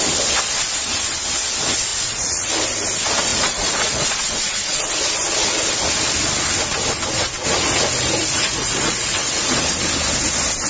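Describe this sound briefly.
High-pressure washer jet spraying water against a truck's metal fuel tank and chassis: a steady hiss without a break.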